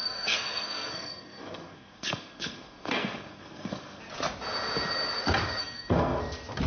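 Desk telephone ringing twice, each ring a bit over a second long, with a pause of about three seconds between. Between and after the rings come several knocks and thuds, the heaviest near the end.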